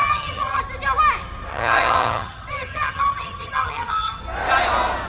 National Dr. Sun Yat-sen Memorial Hall - Workers protest
Workers protest, Sony PCM D50 + Soundman OKM II